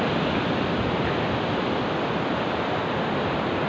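Steady rush of surf washing onto a sandy beach, mixed with wind blowing across the phone's microphone.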